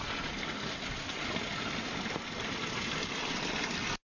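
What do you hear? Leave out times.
A jet of water pours from a spout and splashes onto rocks and a stony path, making a steady gushing rush.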